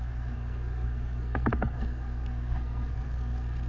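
Computer mouse buttons clicking: a quick cluster of three or four clicks about one and a half seconds in, as in a double-click to open a file, then a few fainter ticks, over a steady low hum.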